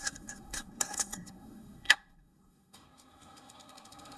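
Film projector being readied: several sharp mechanical clicks and clacks over a steady hum, then, about two and a half seconds in, the projector starts running and its clatter speeds up.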